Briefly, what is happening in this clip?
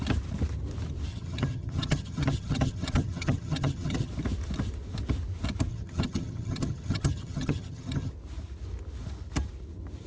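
An old car's engine running while the accelerator pedal is pumped repeatedly, the engine sound rising and falling unevenly.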